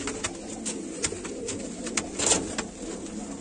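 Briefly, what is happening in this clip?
Hungarian pigeons cooing steadily, low wavering coos that overlap one another. A few sharp clicks break in.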